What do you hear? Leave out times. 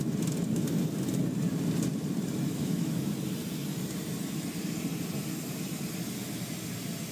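A Boeing 737-300's CFM56-3 turbofan engines in reverse thrust during the landing rollout, heard inside the cabin beside the wing.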